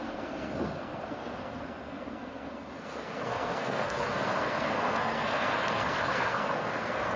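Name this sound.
streetcar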